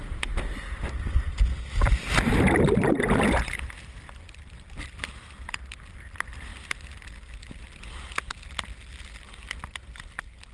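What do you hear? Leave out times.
Water rushing and splashing against a windsurf board under way, with wind buffeting a head-mounted GoPro in its housing and scattered sharp clicks and knocks.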